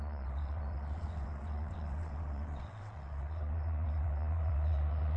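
A low, steady mechanical hum that grows louder about halfway through and then eases off, with faint high chirping over it.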